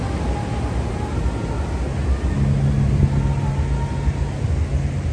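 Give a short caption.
Steady wash of ocean surf on a beach, with wind rumbling on the microphone.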